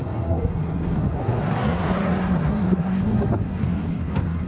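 Wind rushing over the microphone on top of a steady low vehicle engine hum, with a drone that rises slightly in pitch. The rush swells louder about a second in and eases near the end, with a few sharp clicks.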